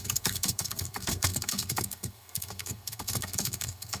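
Rapid computer-keyboard typing, an irregular patter of keystroke clicks with a short lull about two seconds in, laid over a caption being typed out on screen.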